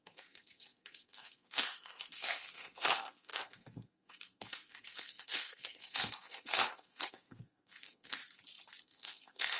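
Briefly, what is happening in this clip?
Foil trading-card pack wrappers crinkling and tearing as packs are ripped open and handled, in quick, irregular crackles.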